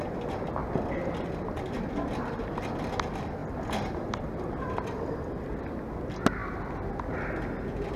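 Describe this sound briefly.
Airport baggage trolley being pushed along.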